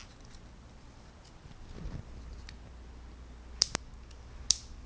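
Hand floral snips cutting silver dollar eucalyptus stems: a few faint clicks, then three sharp snips in the second half, two in quick succession and one more about a second later.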